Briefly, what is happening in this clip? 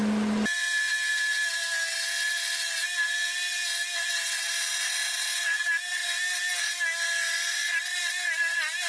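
Jigsaw mounted upside down under a benchtop table, running and cutting a curve through a laminated board. Its pitch wavers as the blade works around the curve.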